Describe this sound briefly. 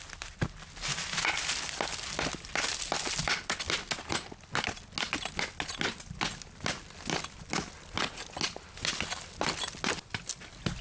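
Bamboo poles jabbing into hard, dry earth to dig a hole.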